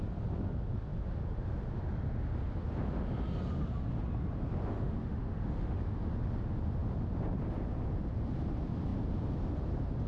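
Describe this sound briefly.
Road and wind noise from a car driving, with wind buffeting the microphone.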